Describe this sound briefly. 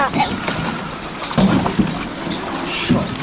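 Two quavering livestock bleats.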